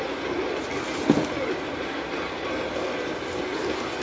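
A cardboard shipping box handled and turned over in the hands, with a single soft knock about a second in, over steady room noise.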